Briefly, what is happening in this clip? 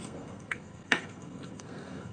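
Metal fork and spoon clinking and scraping against a plate of Maggi instant noodles: short sharp clicks at irregular intervals.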